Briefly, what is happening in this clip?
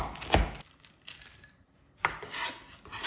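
Kitchen prep sounds: scattered clicks and items being handled and set down.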